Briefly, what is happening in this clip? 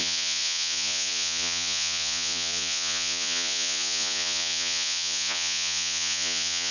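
Chopped tomatoes, onion, garlic and chillies sizzling steadily in hot oil in a kadai, stirred with a steel spatula that scrapes and taps the pan now and then. The tomatoes have just been salted to soften them as the masala fries.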